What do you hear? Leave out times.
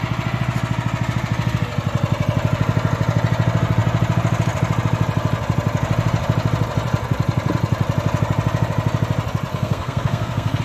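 Small engine running steadily at constant speed, driving the rotating stirrer of a cassava-flour roasting pan.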